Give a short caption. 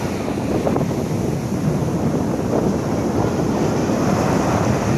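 Ocean surf breaking and washing up a sandy beach, rising and falling with each wave, with wind buffeting the microphone.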